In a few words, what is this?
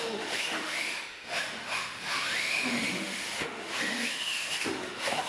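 RC truck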